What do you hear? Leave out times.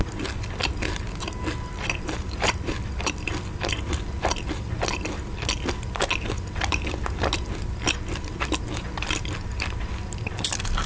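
Close-miked chewing of a crisp baked pastry with a meat filling.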